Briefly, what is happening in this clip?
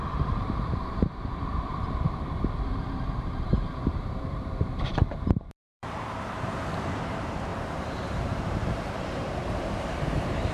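Road traffic on a city street: vehicle engines running and passing as a steady rumble.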